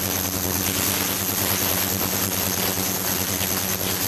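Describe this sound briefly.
Ultrasonic cleaning tank running steadily with a glass vessel standing in its water: a low hum under high whining tones and a hiss of cavitating water.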